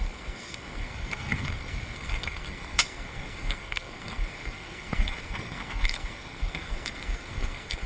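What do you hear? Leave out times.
Kayak on the water: light water movement and small knocks around the hull, with frequent irregular low thumps.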